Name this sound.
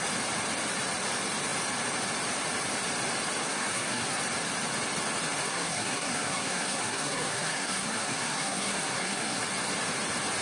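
dam spillway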